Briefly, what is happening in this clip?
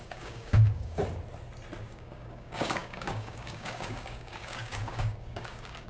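Plastic shrink-wrap crinkling and cardboard scraping as a trading-card box is unwrapped and opened.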